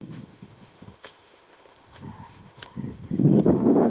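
A hand hoe digging into dry, stubbly field soil: scattered soft knocks, then a louder stretch of chopping and scraping near the end.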